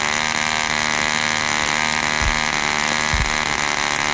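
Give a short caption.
Single-cylinder gasoline engine of a model airplane running with a steady buzz as the model takes off and flies.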